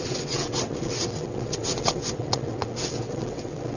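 Paper rustling and light scraping as a cardstock tag is handled and slid back into a paper pocket of a scrapbook mini album, with many small irregular ticks.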